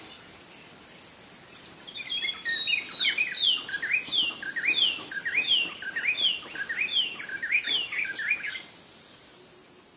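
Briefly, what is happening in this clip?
Bush ambience.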